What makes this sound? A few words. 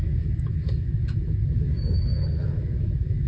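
rumble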